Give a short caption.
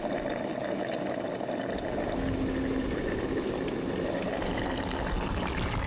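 Liquid boiling in a cooking pot.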